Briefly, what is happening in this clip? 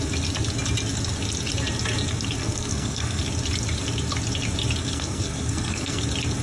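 Shami kabab patties shallow-frying in hot oil in a cast-iron skillet: a steady sizzle with constant small crackles and pops.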